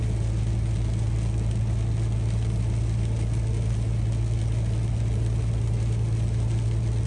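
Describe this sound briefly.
Diesel engine of a Peterbilt 579 semi truck running steadily: a constant, loud low drone that holds one pitch.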